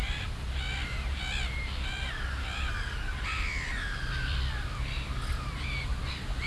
Mittags am Seeufer der Landskrone - dichtes Treiben des Seegefieders, Möwen, Enten, Schwäne, Perlhühner - das Rauschen des Strassenverkehrs
soundmap nrw: social ambiences/ listen to the people - in & outdoor nearfield recordings
21 August, 10:03